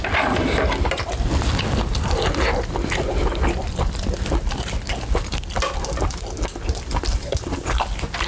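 Kitchen scissors snipping through grilled pork butt, and metal tongs clicking against a ridged electric griddle, in many short sharp clicks, with close-miked chewing.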